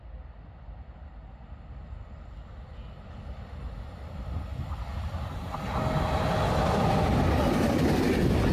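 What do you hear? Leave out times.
Trenitalia regional electric train passing through the station close by.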